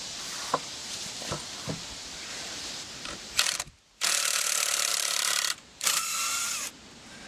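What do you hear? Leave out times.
A cordless drill-driver backs out the screws holding the chainsaw-mill brackets to the log.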